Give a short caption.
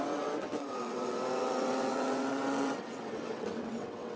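BMW E30 M3 rally car's four-cylinder engine heard from inside the cockpit, revving hard under full acceleration: its pitch climbs in long sweeps and drops back at each gear change, several times over, above a steady rush of road and wind noise.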